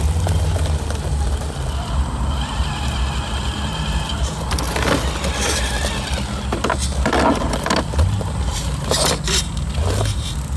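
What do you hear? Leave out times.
Scale RC rock crawler climbing over broken concrete slabs: scattered scrapes and knocks of its tyres and chassis on the concrete, in a few short clusters, over a steady low rumble.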